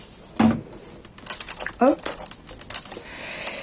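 Small handling noises of a plastic glue bottle and craft pieces on a cutting mat: a run of light clicks and taps through the second half, as the bottle is set down.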